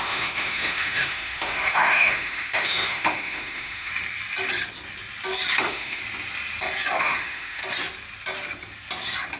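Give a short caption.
Green jackfruit and potato chunks sizzling in oil in a wok, with a metal spatula scraping and knocking against the pan over and over as they are stirred.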